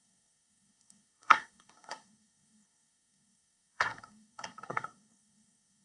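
A few light taps and knocks from handling at a work table: a sharp tap about one and a half seconds in, a softer one just after, then three more close together about four to five seconds in, over a faint low hum.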